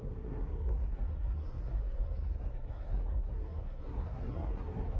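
Steady low rumble of engine and tyre noise from a car driving through a road tunnel, heard from inside the cabin.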